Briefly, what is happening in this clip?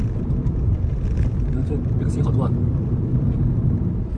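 Cabin noise of a moving Nissan car: a steady low rumble of engine and tyres on the road.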